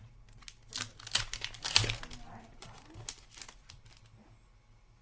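Wrapper of a sealed hockey card pack being torn open and crinkled: a run of sharp crackles, loudest about a half to one and a half seconds in, then softer crackles that fade out.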